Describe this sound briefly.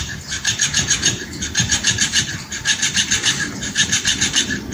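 Motorized flopping-fish cat toy, faint.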